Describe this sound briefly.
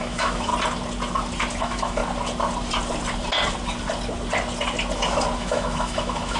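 A pig eating an omelette from a metal bowl.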